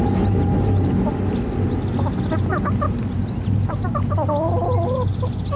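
Domestic hens clucking in short calls, starting about two and a half seconds in, over a low rumble that slowly fades.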